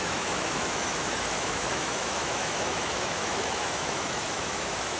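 Waterfall stream rushing and cascading over boulders: a steady, even rush of water.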